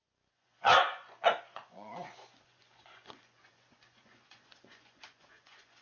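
Dogs at play: two sharp barks about half a second in, the first the loudest, then a smaller third and a short, lower growl. After that there are only scattered faint clicks.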